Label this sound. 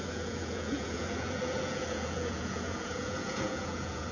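excavator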